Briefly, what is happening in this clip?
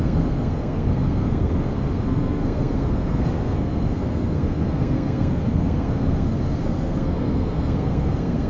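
Steady low rumbling background noise with no speech, unchanging throughout.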